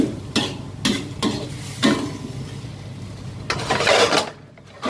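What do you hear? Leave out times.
Metal ladle clanking and scraping against a wok as noodles are stir-fried, in a quick run of knocks.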